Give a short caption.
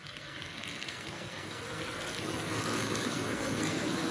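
HO scale model freight train running on the layout track: the Athearn blue box Dash 9 locomotives' motors and the cars' wheels on the rails make a steady running noise.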